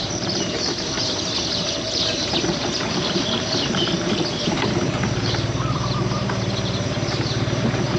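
An engine idling steadily, its low hum coming in about five and a half seconds in, shortly after a single sharp knock.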